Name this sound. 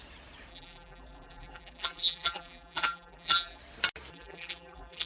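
tableware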